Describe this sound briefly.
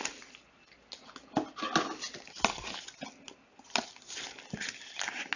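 Gloved hands handling trading cards and plastic card holders: irregular crinkling and rustling with a few light clicks.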